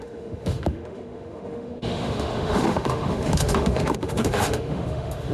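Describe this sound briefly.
Handling noise of a phone microphone moved against clothing: irregular rustling, bumps and clicks over a steady low hum.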